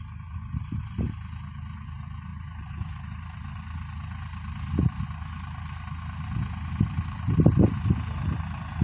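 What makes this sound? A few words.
tractor engine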